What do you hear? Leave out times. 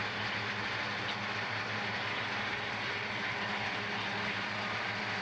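Steady road and wind noise of a car cruising at highway speed beside a moving freight train, with a low steady drone underneath.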